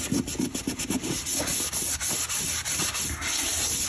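A rag rubbed hard back and forth over vinyl plank flooring in quick, repeated strokes, scrubbing out a rust stain set into the floor's grain.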